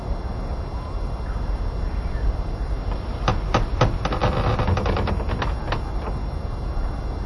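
A quick, uneven run of about a dozen clicks and taps in the middle, lasting about two and a half seconds, over a steady low rumble and hiss. The audio is slowed down.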